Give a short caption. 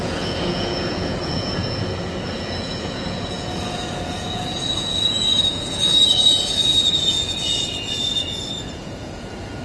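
GO Transit diesel locomotive and bilevel coaches moving past and away.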